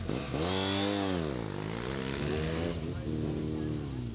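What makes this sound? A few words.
motorcycle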